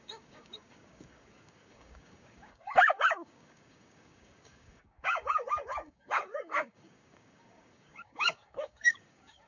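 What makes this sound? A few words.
dog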